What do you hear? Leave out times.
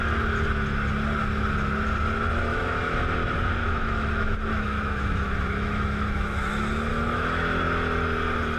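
ATV engine running under way on a dirt trail, its pitch rising and falling gently with the throttle over a steady low rumble.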